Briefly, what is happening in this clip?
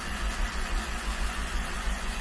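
BMW E39 530i's straight-six engine idling rough, misfiring on cylinder 2 from a faulty ignition coil.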